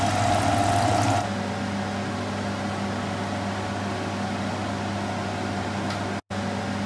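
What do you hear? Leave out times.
A steady low electric hum runs throughout.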